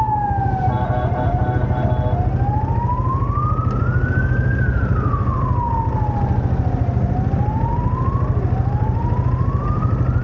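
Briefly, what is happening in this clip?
An emergency vehicle's siren wailing.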